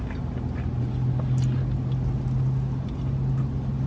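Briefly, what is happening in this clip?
A person biting and chewing a fried chicken drumstick, with faint scattered crunches and mouth sounds, over a steady low hum inside a car.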